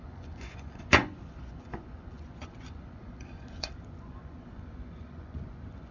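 Metal fork clinking against a ceramic plate while picking at baked eggplant: one sharp clink about half a second in, then a few lighter taps.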